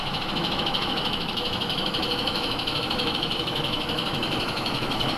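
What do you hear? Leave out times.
Small live-steam garden railway locomotive running under steam, its exhaust beating quickly and evenly over a steady hiss as it approaches with its train of coaches.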